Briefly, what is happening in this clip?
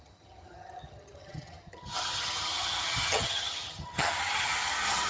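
Small DC gear motors of a homemade two-motor RC car whirring as the transmitter drives it, the pitch rising and falling with speed.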